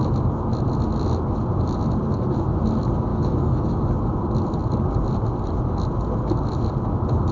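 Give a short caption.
Steady road and tyre noise from a car driving at speed, with faint light ticks scattered through it.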